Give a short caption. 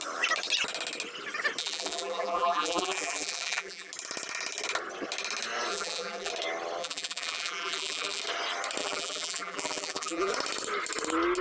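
Hand carving chisel scraping and cutting into a wooden panel in quick, repeated strokes with short pauses between them.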